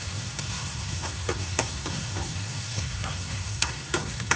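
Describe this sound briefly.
Onion and tomato frying in oil in a kadhai, sizzling steadily over a low hum.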